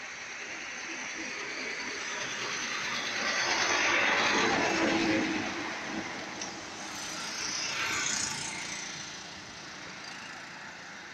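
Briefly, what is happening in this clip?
Road traffic: a large truck drives past close by.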